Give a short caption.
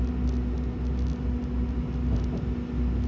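Electric tram running, heard from inside the car: a steady motor hum over a low rumble of the wheels on the rails.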